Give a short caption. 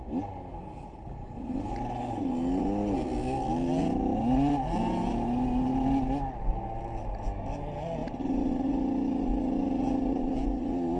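A vehicle engine revving up and down again and again, its pitch rising and falling, with a few sharp knocks along the way.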